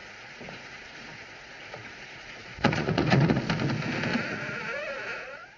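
A scuffle in the dark: a sudden run of loud thuds and knocks about two and a half seconds in, followed by a wavering high sound that fades out near the end.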